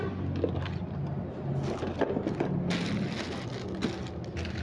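Clear plastic packaging bags crinkling and rustling as they are handled, with irregular crackles and a longer rustle about three seconds in.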